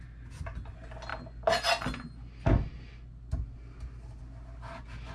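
Kitchen knife peeling and cutting a turnip on a wooden cutting board: a brief scrape of the blade just under two seconds in, a louder knock on the board about a second later, and a few light clicks of the knife between.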